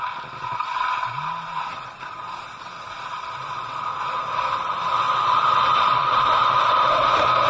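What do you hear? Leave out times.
Steady scraping hiss of a board or skis sliding down packed snow.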